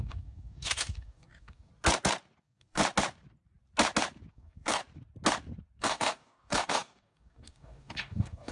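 Kalashnikov-pattern rifle in 5.45x39mm fired rapidly, about a dozen sharp shots over some five seconds, mostly in quick pairs.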